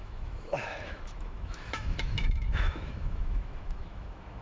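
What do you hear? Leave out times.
Wind gusting and rumbling on the microphone, rising and falling in waves.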